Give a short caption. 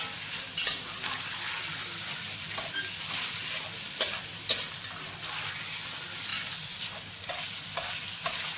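Raw chicken thigh chunks sizzling steadily in a cast iron pot on high heat.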